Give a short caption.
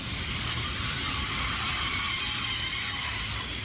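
Double-stack container cars rolling past, their steel wheels rumbling steadily on the rail, with a thin high squeal from the wheel flanges coming and going as the train takes the curve.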